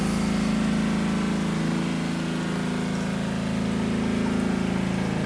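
Kuppet twin-tub portable washer's spin dryer motor running with a steady hum as the drum spins water out of the clothes.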